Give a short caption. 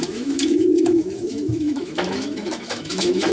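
Racing pigeons cooing over and over in their loft nest boxes, a run of low, pulsing calls.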